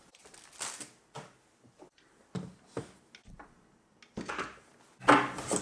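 Scattered knocks and clatter of tools being set down on a desk: a spool of solder, then a soldering station and its iron stand. The knocks come thicker and louder in the last second or so.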